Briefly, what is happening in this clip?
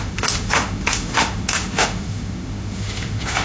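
Metallic-grey slime, clear slime mixed with makeup, being squished by hand and scored with a knife, giving sharp little pops and clicks.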